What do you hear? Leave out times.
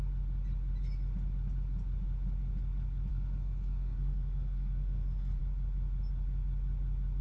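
2008 Ford F-350's 6.4-litre Power Stroke V8 diesel idling steadily, heard from inside the cab.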